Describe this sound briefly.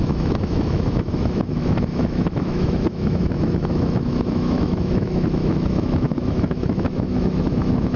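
Cruiser motorcycle engine running at road speed, heard from the rider's position with wind rushing over the microphone.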